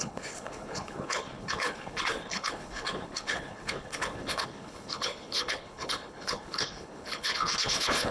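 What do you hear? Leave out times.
220-grit sandpaper rubbed by hand back and forth against wood, easing an edge in a tight curve.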